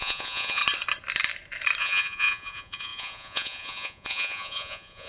Sound effects > Objects / House appliances
Metallic rustling, tinny rattling
A field recording of random scraping, rattling and rustling with small metallic objects.
metallic, Rattling